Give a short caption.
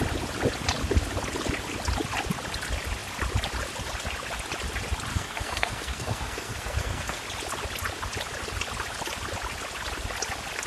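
Steady rain falling and pattering on window glass.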